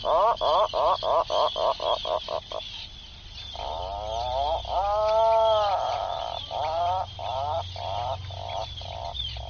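Atlantic puffin calling: a drawn-out groaning note followed by a quick run of shorter notes that speed up, heard twice, then cut off abruptly near the end.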